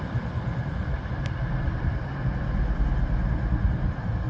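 Low, steady rumble of a CrossCountry Voyager diesel multiple unit's underfloor diesel engines as the train moves along the platform.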